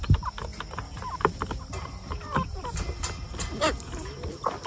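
Farm animals making scattered short calls, mixed with several sharp knocks.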